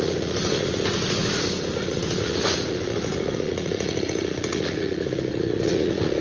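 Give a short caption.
New West Professional 588 chainsaw running at a steady low speed.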